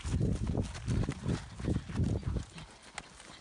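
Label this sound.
footsteps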